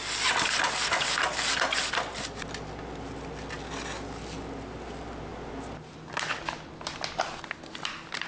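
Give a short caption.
Whole peeled onions being sliced on a stainless rotary slicer: dense, crisp crackling as the blade shears through the onion, in two long runs, over a steady low hum.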